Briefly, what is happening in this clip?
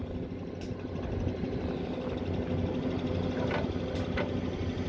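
Volvo EC210 BLC excavator's diesel engine running steadily under load as it works its hydraulics, swinging and dumping buckets of sand into a dump truck.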